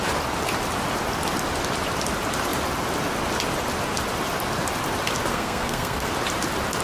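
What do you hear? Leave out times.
Steady rain falling: an even hiss with many small sharp drop ticks scattered through it.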